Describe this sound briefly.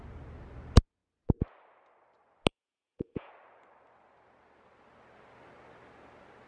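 Seven single shots from a 1913–1918 Colt 1911 .45 pistol at uneven spacing.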